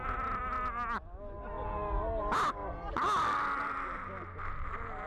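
Several men giving loud, long, wavering wordless yells and wails that overlap, with a short break just before one and a half seconds in. These are the staged cries of a mock battle under a volley of arrows.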